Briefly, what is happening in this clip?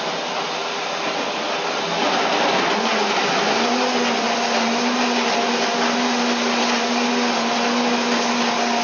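High-speed countertop blender running, puréeing a green smoothie of kale, fruit and nut milk.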